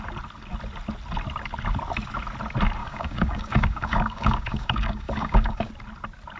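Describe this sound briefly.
Kayak paddle strokes dipping and splashing in the creek, with irregular knocks and water sloshing against the plastic hull, close to a camera mounted on the kayak's bow.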